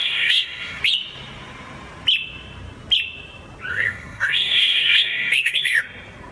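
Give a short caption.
Red-whiskered bulbul singing.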